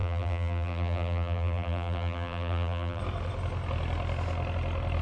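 Belarus 1025 tractor's turbocharged diesel engine running steadily under load as it pulls a tillage implement across the field, a continuous low drone.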